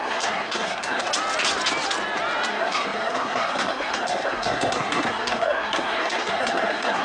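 A crowd of onlookers murmuring, many voices overlapping, with many short sharp clicks and scuffs scattered throughout.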